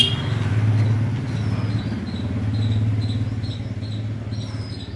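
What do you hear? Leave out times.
Street traffic with motorbike engines running past, the hum swelling and fading.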